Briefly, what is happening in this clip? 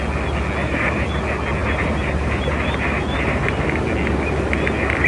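A large flock of wild ducks calling on the water: many short, high calls overlapping continuously over a steady low background hum.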